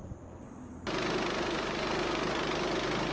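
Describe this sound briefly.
Portable band sawmill's engine running steadily at low power, with a few light clicks and a thump while the blade head is lowered on its height scale.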